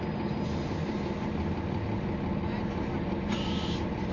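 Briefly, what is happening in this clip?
Cummins ISL9 straight-six diesel engine of a 2011 NABI 40-SFW transit bus, heard from on board as the bus runs.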